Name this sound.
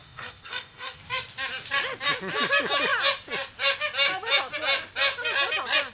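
goose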